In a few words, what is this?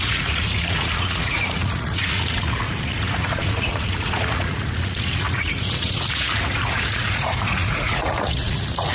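hose water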